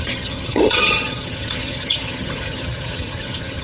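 Eggs being cracked into a metal pot of masala: a few short, sharp taps and cracks of shell, the loudest about a second in.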